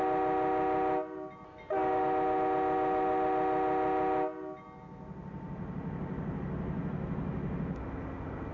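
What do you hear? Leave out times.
Amtrak GE P42DC diesel-electric locomotive idling with a steady hum.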